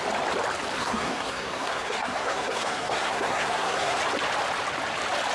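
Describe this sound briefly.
Lake water lapping against a boat hull.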